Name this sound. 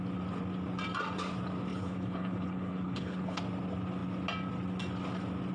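spatula stirring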